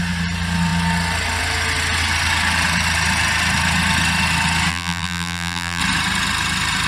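BMW 116i (F20) engine idling steadily with the bonnet open, running smoothly without its earlier rattle now that the valve cover seals and Vanos solenoid valve have been replaced. The sound cuts off suddenly at the end.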